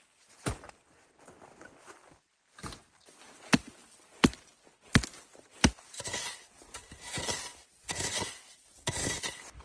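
Small dry twigs snapped off a shrub by hand: a series of sharp cracks, about six, loudest and quickest between three and a half and five and a half seconds in, then bursts of rustling brush and snow.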